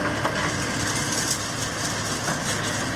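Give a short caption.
Takeuchi TB2150R compact excavator running steadily under hydraulic load while its hydraulic pulverizer jaw crushes concrete rubble, with sharp cracks and crunches at irregular intervals.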